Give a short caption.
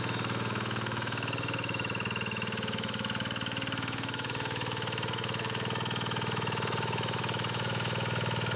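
Kubota single-cylinder diesel engine of a Quick rotary two-wheel hand tractor running steadily under load while it tills paddy mud.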